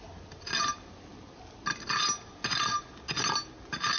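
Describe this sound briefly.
Hand tool clinking and scraping against quartz rock in a series of short, ringing strokes.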